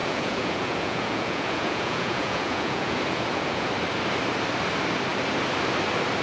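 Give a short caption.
Ocean surf, a steady, even rush of waves breaking on the shore.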